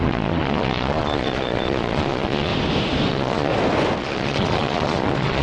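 Wind buffeting the microphone during a paragliding flight, a steady rough rush with gusty flutter. Four faint short high beeps come just over a second in.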